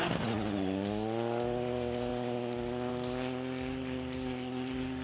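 Ford Fiesta R2T rally car's turbocharged three-cylinder engine running at high revs as the car passes close by and pulls away. The pitch dips as it goes past, then climbs a little and holds high and steady.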